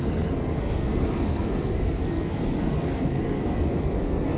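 New York City subway train running through the tunnel, heard from inside the car: a steady low rumble of the wheels and car in motion.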